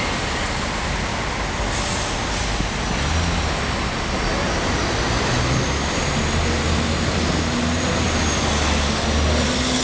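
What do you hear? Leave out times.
Mercedes-Benz O405 city bus with a ZF automatic gearbox pulling away and driving past, its engine note climbing and dropping back several times as it shifts up, over steady city traffic noise.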